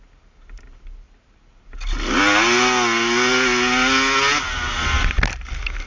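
Dirt bike engine revving hard as the bike launches off the start: the pitch climbs sharply about two seconds in and holds high for a couple of seconds. The engine note cuts off abruptly, and the bike goes down in a crash with several knocks and thuds near the end.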